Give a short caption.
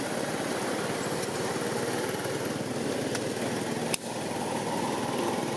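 A small engine running steadily.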